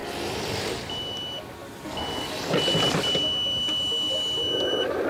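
RAYMO Torpedo electric remote-control slope mower powering up and setting off, its electric motors running with a high steady whine in short stretches and then a longer one, getting louder from about halfway through.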